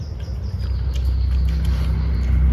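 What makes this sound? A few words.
vehicle engine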